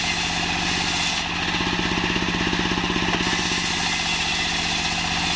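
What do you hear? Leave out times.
Single-cylinder diesel engine running steadily, driving a circular saw bench whose blade rips a log into planks.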